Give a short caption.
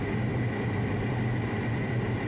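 Inside the cabin of a turbocharged Audi sports compact at full throttle near top speed in sixth gear: the engine drones steadily at high revs, with heavy wind and tyre noise.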